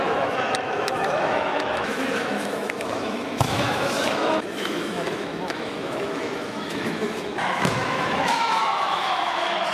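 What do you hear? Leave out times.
Indoor football kicked and bouncing on a sports-hall floor, giving thuds at irregular intervals amid voices calling out.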